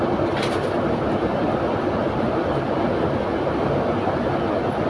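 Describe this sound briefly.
Double-decker bus standing at a stop with its diesel engine idling, a steady rumble heard from the upper deck.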